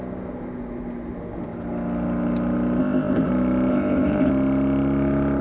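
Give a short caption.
BMW Alpina B8 Gran Coupe's twin-turbo V8 pulling hard under acceleration.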